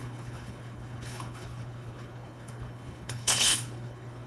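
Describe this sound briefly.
Spoons and dishes clinking and being moved on a kitchen counter.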